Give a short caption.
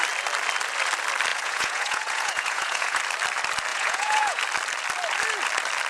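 Large grandstand crowd applauding and cheering steadily, with scattered shouts and whoops through the clapping.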